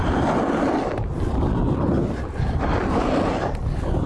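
Snowboard carving on a groomed piste: the board's edge scraping the snow in repeated swells, with wind rushing over the microphone.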